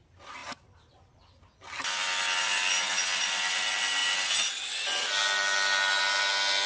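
Angle grinder with a saw blade cutting through a wooden plank, starting about two seconds in; after a short break, an angle grinder runs against a wooden board with a steady motor whine.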